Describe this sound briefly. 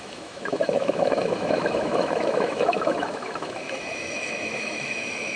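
Scuba diver breathing through a regulator: a short hissing inhale with a thin whistle.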